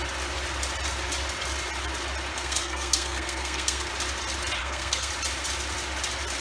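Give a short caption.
Antonio Carraro TRX 9900 tractor running with its rotavator tilling soil: a steady low engine sound with continual irregular clattering from the working tiller.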